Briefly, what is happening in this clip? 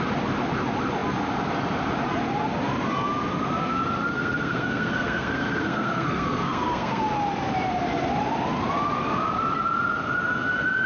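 American-style wail siren of an unmarked Volvo police car.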